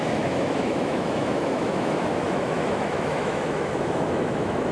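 Ocean surf breaking along the shore, a steady rushing noise with no distinct separate waves.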